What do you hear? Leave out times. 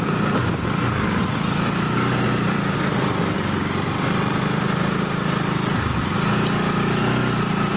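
Motorcycle engine running steadily under way at low trail speed over rough dirt, heard from the rider's own bike, with the pitch wavering a little as the throttle is worked.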